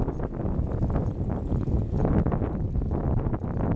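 Wind buffeting a moving camera's microphone, with a constant irregular clatter of rattles and knocks from the camera and its mount jolting over the pavement.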